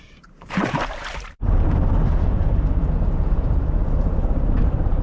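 A brief splash as a small bass is let back into the water, then, after a sudden cut, a fire helicopter's rotor beating loud and low with a rapid, even pulse.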